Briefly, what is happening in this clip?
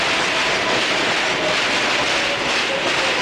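New York City subway train running through a station at speed: a steady loud rush of wheels on rail with rapid clacking over the rail joints, and a faint whine that slowly falls in pitch.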